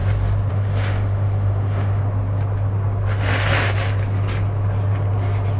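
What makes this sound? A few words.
powder pouring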